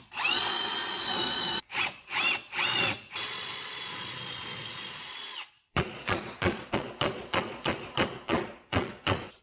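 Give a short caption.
A hand drill bores dowel holes through a drilling jig into a wooden shelf board. The motor whine rises as it spins up and stops and starts a few times in short bursts.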